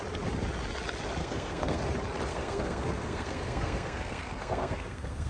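Wind buffeting the microphone on a moving gravel bike, with the tyres rolling steadily over a dirt road.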